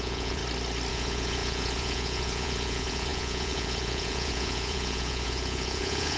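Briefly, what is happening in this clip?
Zenith STOL CH750 light aircraft's engine and propeller idling steadily on the ground.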